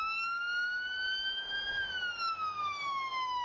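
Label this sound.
siren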